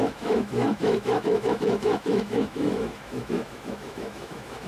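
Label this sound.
cloth rubbing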